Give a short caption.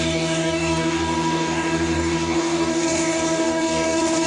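Holzmann HOB 400 machine running steadily under power, its 400 V motor and gearbox giving a constant hum with a steady whine on top, in a machine shown for a gearbox fault.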